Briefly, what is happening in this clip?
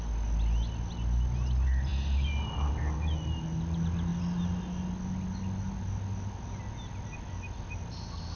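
Outdoor ambience.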